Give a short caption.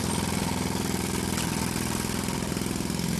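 Jackhammer running continuously, heard close up: a rapid, steady hammering with a strong low hum.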